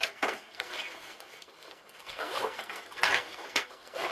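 Fabric backpack being handled as its pockets are opened: irregular rustling and scraping of the pack's cloth and zips, with a couple of short knocks near the start.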